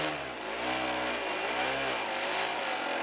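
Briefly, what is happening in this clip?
Motorcycle engine working hard up a steep, rutted dirt climb, its revs rising and falling again and again as the rider works the throttle.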